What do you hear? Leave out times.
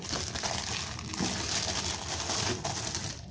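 Clear plastic packaging sleeve crinkling and rustling while a wrapped bag is pulled from a cardboard gift box and handled.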